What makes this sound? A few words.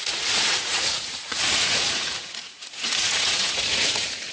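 rustling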